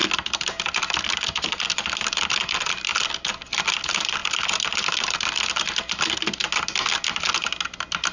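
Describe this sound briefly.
Typing on a Redragon K596 Vishnu tenkeyless mechanical keyboard with Redragon red linear switches.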